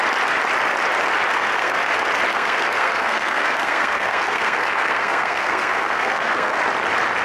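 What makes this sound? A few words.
applause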